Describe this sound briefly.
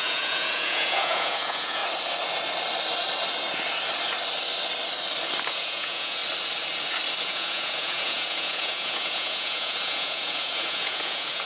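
SBox ghost scanner (spirit box) sweeping through radio frequencies, its speaker giving a steady hiss of radio static.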